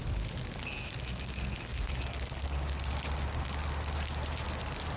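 Burning brush crackling, with many irregular small pops and snaps, over a steady low rumble.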